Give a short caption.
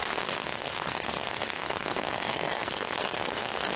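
Rain falling on an umbrella, heard from beneath it.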